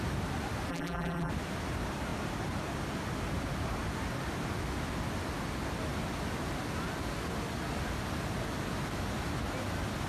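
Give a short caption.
A waterfall swollen with monsoon floodwater, pouring heavily: a loud, steady, unbroken rush of falling water.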